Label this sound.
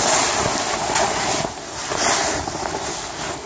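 rustling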